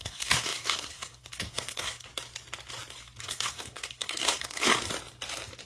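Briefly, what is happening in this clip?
Foil trading-card pack wrapper being torn open and crinkled by hand.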